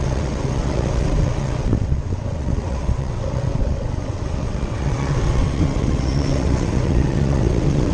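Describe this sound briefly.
Motorcycle engine running at a slow riding pace, heard from the rider's own bike, with city traffic around it.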